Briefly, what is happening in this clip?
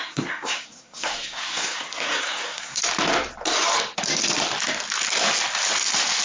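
Cardboard trading-card boxes and their plastic wrapping being handled on a table: irregular rustling and crinkling, with a few sharp knocks as the boxes are moved.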